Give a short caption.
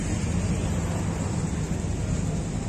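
Wind buffeting the microphone over the steady low drone of passenger ferries' diesel engines close by, with water churning.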